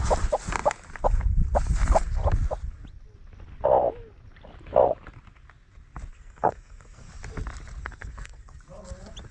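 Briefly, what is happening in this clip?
A broody hen sitting on eggs clucks and growls as a hand reaches in under her, over rustling and crackling plastic sheeting.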